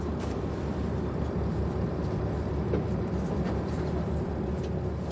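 Fishing boat's engine running steadily with an even low hum.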